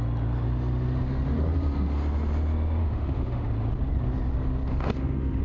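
Yamaha XJ900 Diversion's air-cooled inline-four engine running at a steady speed, with road and wind noise around it.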